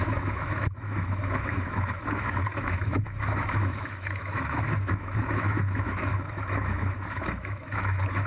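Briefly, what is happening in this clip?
Water rushing and splashing around the nose of a surfboard as it slides through small whitewater, picked up close by a microphone at water level on the board.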